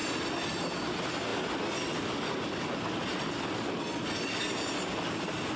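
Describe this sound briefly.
Freight train cars rolling past steadily, with short high-pitched wheel squeals now and then.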